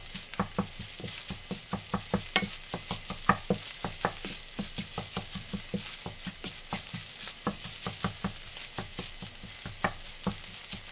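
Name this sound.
frying pan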